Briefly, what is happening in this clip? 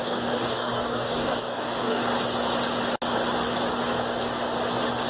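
Steady hum and hiss of aquarium air pumps and filters running, broken by a few brief dips and restarts.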